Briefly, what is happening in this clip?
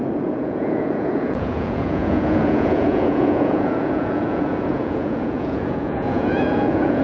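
Roller coaster train running along its track: a steady, loud rumble that rises and falls as the ride goes.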